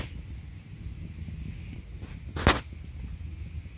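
Low handling and wind rumble on a handheld camera's microphone, with one sharp click a little past halfway. Behind it, faint high chirps repeat a few times a second.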